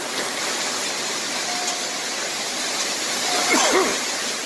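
Thunderstorm wind gust driving heavy rain and hail, a steady rushing noise. Near the end come two short, high cries.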